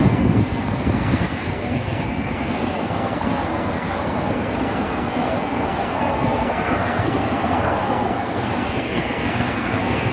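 Steady road traffic noise from vehicles passing on the avenue below.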